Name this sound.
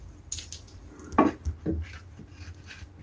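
clicks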